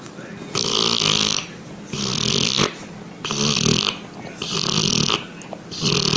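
Bullmastiff snoring: five snores in quick succession, each under a second long, beginning about half a second in.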